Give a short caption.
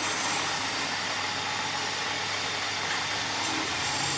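Wood lathe running with a steady low hum while a turning tool scrapes and cuts the spinning wood.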